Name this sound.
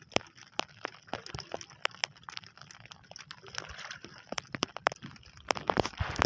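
boat at sea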